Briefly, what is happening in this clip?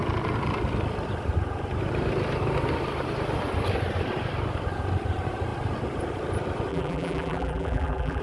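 A vehicle driving along a road.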